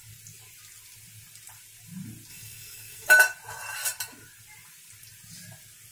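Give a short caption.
Samosas deep-frying in hot oil in a steel kadhai on a medium flame, a faint steady sizzle and bubbling.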